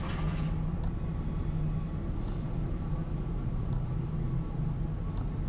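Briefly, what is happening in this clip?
The engine and road noise of a 2009 GMC Savana G3500 cutaway box truck, a steady low rumble as it drives through a narrow rock tunnel.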